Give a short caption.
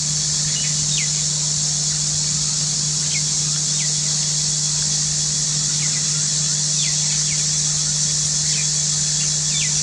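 Steady outdoor wetland ambience: a constant low hum and high hiss.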